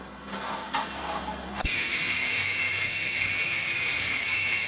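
Multi-blade wood-sawing machine running: a low hum, then about two seconds in a sudden jump to a loud, steady rushing noise with a high, even whine from the spinning blades and motor.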